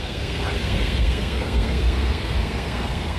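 Steady traffic noise from a stalled line of trucks and cars: a low rumble under an even hiss.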